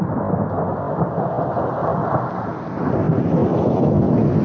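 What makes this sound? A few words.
quadcopter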